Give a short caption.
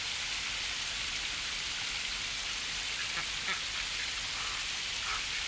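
Shallow stream running steadily, with a few short quacks from a small flock of domestic ducks swimming in it.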